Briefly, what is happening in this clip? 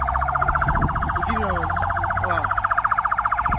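Vehicle siren sounding a loud, rapid pulsing warble at a steady pitch.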